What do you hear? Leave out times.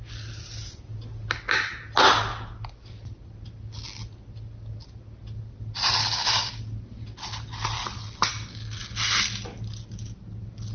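Small plastic toy containers being handled, with sharp clicks and knocks of their lids and cases.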